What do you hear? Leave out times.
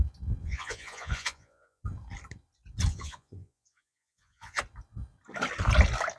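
Gold pan being shaken and dipped in water, sloshing and splashing in several bursts with short pauses between: light sandy paydirt washing off over the riffles while the gold settles to the bottom.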